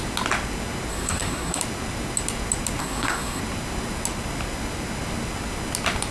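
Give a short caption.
Scattered keystrokes and clicks on a computer keyboard and mouse, irregular and a few at a time, over a faint steady hum.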